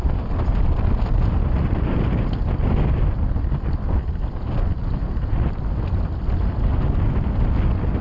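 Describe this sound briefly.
Wind buffeting the camera microphone, a loud, constantly fluctuating rumble, with brushing and crackling as people wade on foot through dry marsh reeds and brush.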